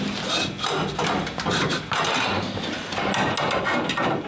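Irregular knocks and clinks of steel and wood, the sharpest about two seconds in, as the steel base frame of the table saw and the wooden blocks under it are handled.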